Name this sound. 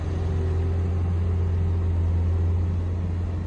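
road roller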